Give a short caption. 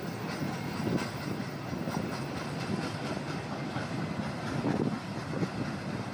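Long double-stack container freight train rolling past, a steady rumble of wheels on rail with scattered clicks.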